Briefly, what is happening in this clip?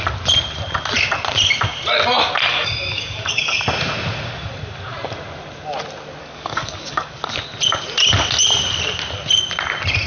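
Table tennis ball struck back and forth between bats and bouncing on the table in several quick rallies of sharp clicks, with short pauses between points.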